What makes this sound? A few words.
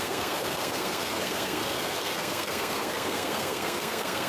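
stream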